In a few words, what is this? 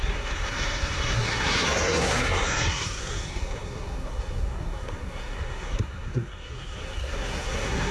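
wind noise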